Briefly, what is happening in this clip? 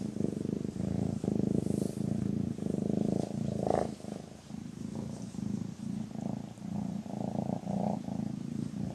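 Domestic cat purring steadily and softly, close up, while being stroked by hand, with a few faint rustles of the hand on fur.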